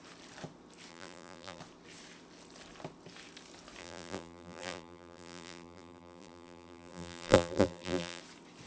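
Gloved hands squishing and kneading raw ground beef with egg, milk and breadcrumbs in a plastic mixing bowl, with scattered soft clicks and a couple of louder knocks about seven seconds in.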